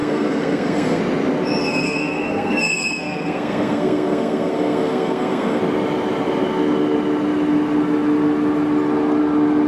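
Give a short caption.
JR West 521 series AC/DC electric train pulling in along the platform and slowing to a stop.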